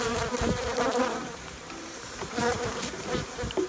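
Honeybees buzzing around an open hive, single bees flying close past with their buzz rising and falling in pitch, the colony mildly stirred up by the hive being worked. A few light knocks among the buzzing.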